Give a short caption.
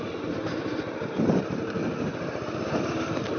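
Motor scooter moving slowly over a riverbed of loose gravel and stones, its small engine running steadily under tyre noise and the crunch of stones.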